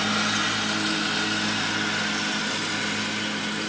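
Car engine idling steadily, a constant low hum heard from inside the cabin.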